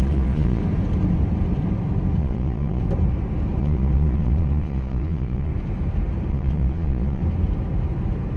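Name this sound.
car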